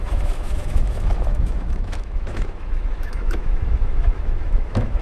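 Corn seed poured from a bag into a plastic planter seed box, with a few sharp knocks from handling the box's lid. A steady low rumble of wind on the microphone runs underneath.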